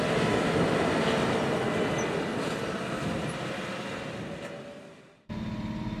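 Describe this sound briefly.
John Deere R4045 self-propelled sprayer driving past across a field, its engine and drivetrain running loud and steady.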